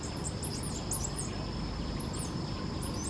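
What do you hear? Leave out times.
Outdoor ambience.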